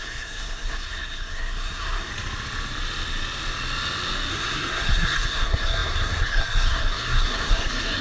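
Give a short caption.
Motorcycle riding along a town street: wind buffeting the microphone over the bike's running engine and passing traffic.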